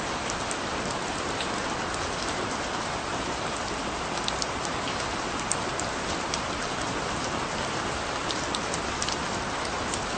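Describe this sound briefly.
Steady rain falling on wet ground, an even hiss, with scattered sharper ticks of single drops landing close by.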